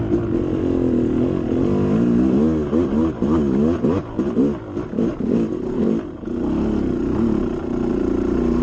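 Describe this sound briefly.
Dirt bike engine running continuously while the bike is ridden, its revs rising and falling again and again as the throttle is worked.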